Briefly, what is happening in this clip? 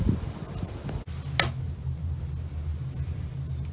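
Aluminium stovetop moka pot being set down on the top of a cast-iron wood stove.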